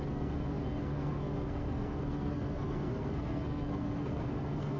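Quest Kodiak's Pratt & Whitney PT6A turboprop engine and propeller running steadily at climb power just after takeoff: a constant drone with a low, even hum, heard from inside the cockpit.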